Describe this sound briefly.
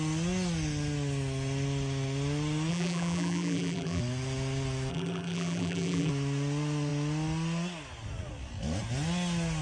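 Two-stroke chainsaw running at high revs while cutting into a tree near its base, its pitch sagging and recovering over and over as the chain bites into the wood.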